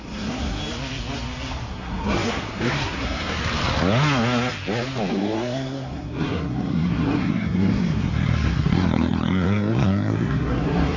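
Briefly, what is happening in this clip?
Dirt bike engines revving hard and easing off as several riders pass in turn, the pitch climbing and dropping again and again with throttle and gear changes.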